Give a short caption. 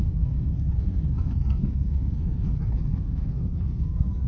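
Steady low rumble of a car on the move, heard from inside the cabin: engine and tyre noise on a snow-packed road.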